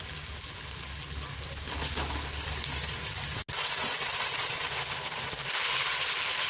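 Sliced onions sizzling as they fry in hot oil in a large pot. After a short break about three and a half seconds in, the sizzle comes back louder, with sliced tomatoes just added on top of the onions.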